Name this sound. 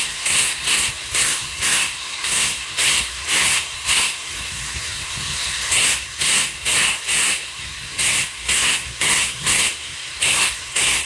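hand tool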